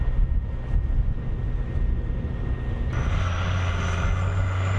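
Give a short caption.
Diesel engine of a TerraGator 3244 six-wheeled slurry applicator running steadily.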